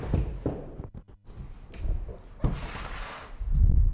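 Large cardboard box being lifted and moved: cardboard scraping and rustling as it slides, then a heavy thump shortly before the end as it is set down.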